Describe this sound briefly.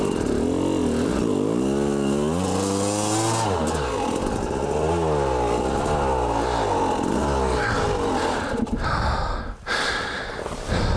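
Dirt bike engine revving up and down under load.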